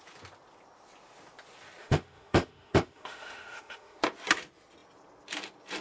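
Knocks on a metal mould flask of red casting sand on a metal tray as the sand is rammed into it: three heavy knocks about half a second apart, then two quicker lighter pairs.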